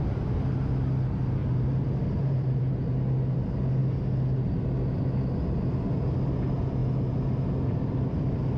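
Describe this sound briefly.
Light aircraft's propeller engine droning steadily with a strong low hum, heard from inside the cabin during the takeoff run and climb.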